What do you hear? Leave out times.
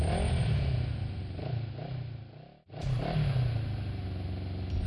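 Motocross bike engine revving hard, rising and falling in pitch, in two edited stretches.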